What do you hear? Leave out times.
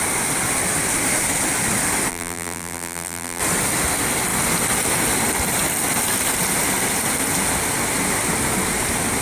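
Small sea waves breaking and washing over a shallow, rocky shore.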